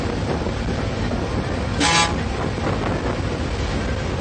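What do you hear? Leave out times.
Intercity bus running steadily, its engine and road noise heard from the driver's cabin.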